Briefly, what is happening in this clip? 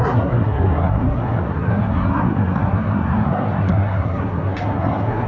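Steady outdoor background noise, a low rumbling hiss, with a few faint clicks.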